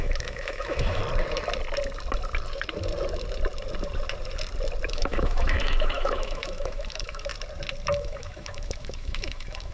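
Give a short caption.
Muffled underwater sound from a camera held below the surface: water sloshing and gurgling against it, with a few dull low thumps.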